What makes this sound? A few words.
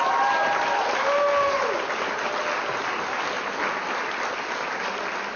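crowd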